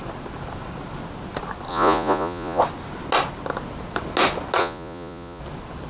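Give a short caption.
Hard plastic Pelican case and its cables being handled and closed: scattered light clicks and knocks.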